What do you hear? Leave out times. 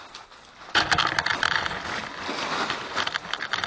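A camera tripod grinding and scraping on sand and loose rock, in irregular crunching bursts with a few sharp knocks.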